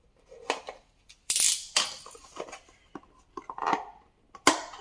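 Small cardboard box being opened by hand: a few short scrapes and rustles of its flaps being pried up and pulled, loudest about one and a half seconds in and again near the end.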